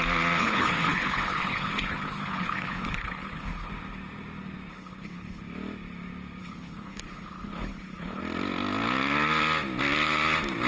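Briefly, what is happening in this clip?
Motocross bike engine ridden hard, its pitch climbing and falling over and over with throttle and gear changes.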